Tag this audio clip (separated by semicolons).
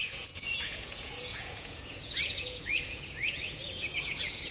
crows; field-recording; birdsong; pigeons; morning; farm; roosters; sunrise; woodpeaker; coutryside; birds; nature